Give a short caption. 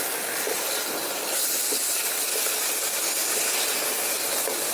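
Ham slices sizzling in a hot Trangia frying pan over a gas canister burner: a steady frying hiss with a few light clicks of handling.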